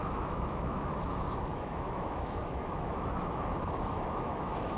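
Steady low rumbling outdoor noise, with faint brief hisses about one, two and a half, and four seconds in.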